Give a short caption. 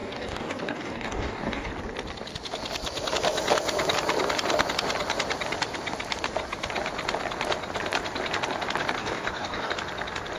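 Small live-steam garden-railway locomotive, a rebuilt Mamod SL1, working with rapid, even exhaust beats, along with hissing steam and the rattle of a train of small tipper wagons on the track.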